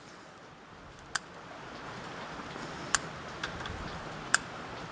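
Sharp bonsai scissors snipping off the old, dead roots of a Cattleya orchid: about five crisp, irregularly spaced snips over a faint hiss.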